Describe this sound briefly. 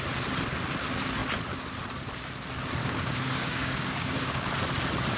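Sea-Doo Speedster jet boat running steadily across choppy water: a steady low engine hum under wind noise on the microphone and the rush of water.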